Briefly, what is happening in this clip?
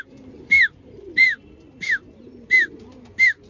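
Domestic pigeons cooing softly in the background.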